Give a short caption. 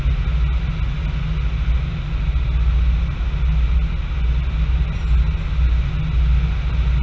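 Robin DR400 light aircraft's piston engine and propeller droning steadily in flight, heard inside the cockpit.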